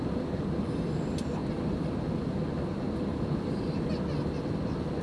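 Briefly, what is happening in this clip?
Airbus A319 passenger cabin in cruise: a steady low rumble of airflow and engine noise, with a faint steady hum above it.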